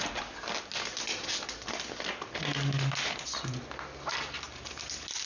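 Clear plastic protective film being peeled off the back of a tablet and crinkled in the hands: a run of quick crackles and rustles, loudest near the end.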